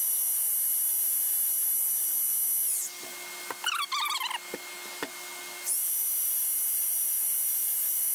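Electric drill spinning a rotary burr against birch wood in a bark-filled crack, run twice for about three seconds each with a steady high whine that winds down as the trigger is released; brief scraping and handling knocks in between. The burr is clearing bark residue out of the crack to prepare it for inlay.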